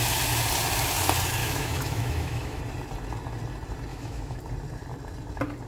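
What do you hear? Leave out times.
Kimchi frying in oil in a saucepan as it is scraped in and stirred with a wooden spoon.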